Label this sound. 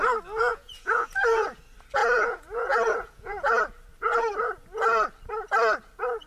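dog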